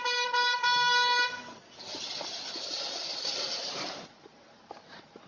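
A car horn sounds once, held steady for about a second and a half, then a steady hiss lasts about two seconds.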